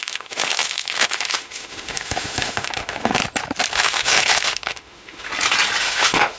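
Packaging crinkling and rustling as an all-in-one instant coffee sachet is handled and torn open: a dense run of crackles, a short pause, then another burst ending in a sharp click.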